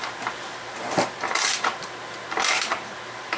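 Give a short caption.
Hand ratchet with a socket clicking in short runs of quick clicks, with pauses between, as screws are tightened by hand into a new backpack-blower frame until they are snug.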